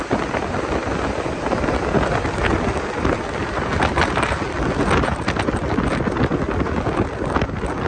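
Wind buffeting the microphone on a moving tour bus: a loud, steady rush of noise, heaviest in the low end, with the bus's road noise beneath it.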